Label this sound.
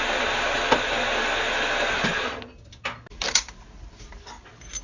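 metal lathe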